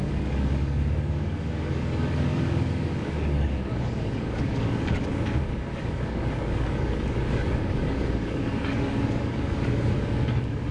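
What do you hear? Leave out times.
Mercedes-Benz OF-1722 bus's front-mounted diesel engine running under way, heard from inside the cabin as a loud, steady low drone.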